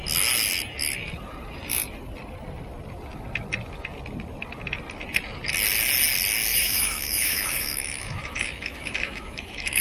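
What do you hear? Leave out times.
Spinning reel being cranked in four bursts, its gears giving a high whirr, over a steady low rumble.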